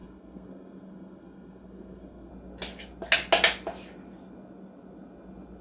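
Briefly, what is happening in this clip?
Spoon scraping and clinking against the inside of a glass measuring cup as sticky filling is scraped out.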